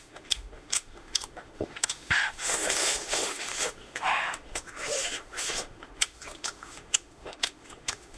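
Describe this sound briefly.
Close-miked crackling and cracking of cooked prawn shell being broken and peeled by hand, with many sharp clicks, mixed with chewing and biting.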